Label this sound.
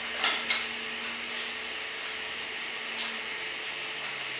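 paintbrush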